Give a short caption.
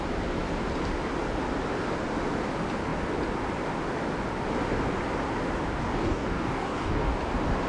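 Steady rush of wind on the microphone mixed with the rolling noise of a bicycle's tyres, with scattered small ticks and a few light knocks.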